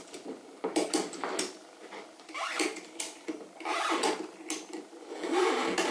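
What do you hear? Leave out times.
Ratchet straps being cinched around a wooden cabinet box: nylon webbing rubbing and sliding through the buckles, with many irregular sharp clicks and clacks of the metal ratchet buckles being worked.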